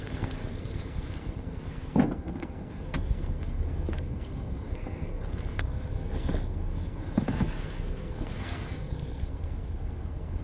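A fishing boat's engine running with a steady low rumble and a faint constant hum, under wind on the microphone. A few short clicks and knocks sound on top.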